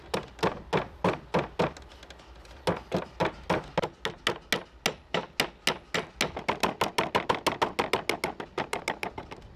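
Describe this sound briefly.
A mallet striking the wooden frame of a vintage high chair again and again, knocking a joint apart.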